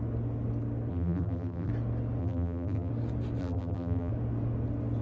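Steady low mechanical hum, with a few faint clicks of a knife cutting through soft mango flesh about three to four seconds in.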